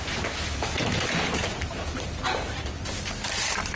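A door shutting with a couple of knocks about a second in, then paper rustling as banknotes and bank statements are handled near the end.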